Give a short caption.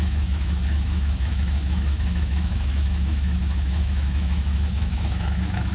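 Small-block Chevy 350 V8 idling steadily on a cold start.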